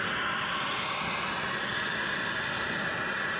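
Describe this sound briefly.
Gas torch flame hissing steadily and loudly, with no break, as it heats a rear axle bearing housing so the housing expands to take a cold wheel bearing.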